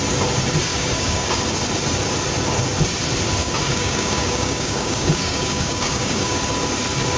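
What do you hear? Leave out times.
Plastic cup thermoforming machine line running.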